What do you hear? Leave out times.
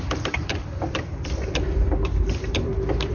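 Diesel fuel lines and their plastic connectors being handled in an engine bay: many small irregular clicks and rattles.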